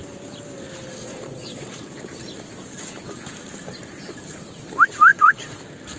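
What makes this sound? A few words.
bird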